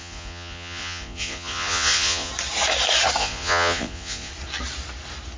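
Paper pages of a worksheet packet being handled and turned, a crackly rustling and sliding that starts about one and a half seconds in and lasts a couple of seconds, over a low steady hum.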